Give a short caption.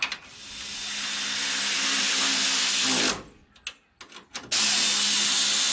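Cordless power driver running bolts in.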